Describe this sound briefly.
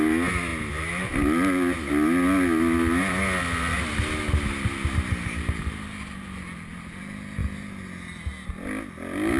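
Honda CRF250R's single-cylinder four-stroke engine, heard from onboard, revving up hard and falling off again and again as the bike accelerates, shifts and slows for corners on a dirt track. Wind noise and short knocks from the bumps run under the engine.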